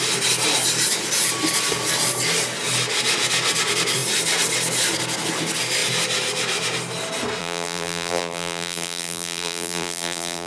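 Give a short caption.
Steady scrubbing, something being rubbed hard back and forth against a kitchen surface during cleaning, with a few short pauses.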